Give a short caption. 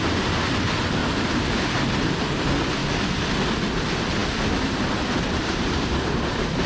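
Steady rushing noise of a waterfall and the creek in the canyon below, with an uneven low rumble of wind on the microphone.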